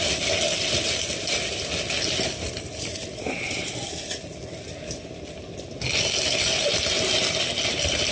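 Chicken, bacon and onion sizzling and crackling in a hot wok as frozen leeks are dropped in by hand, with the crinkle of a plastic freezer bag. The sizzle grows louder about six seconds in.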